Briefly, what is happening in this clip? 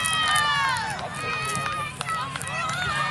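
Several high-pitched voices shouting and calling over one another, with no words picked out.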